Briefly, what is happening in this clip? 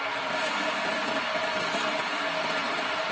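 Homemade wood lathe running steadily, its electric motor giving a constant hum, while a hand-held chisel cuts a spinning wooden stair baluster with a continuous hiss.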